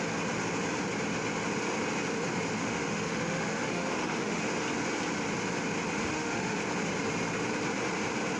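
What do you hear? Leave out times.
Diesel engine of a JCB 3DX backhoe loader running steadily under load while the backhoe arm digs, a constant unchanging drone.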